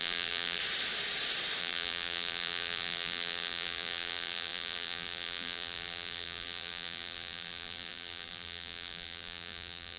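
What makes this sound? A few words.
tyre deflating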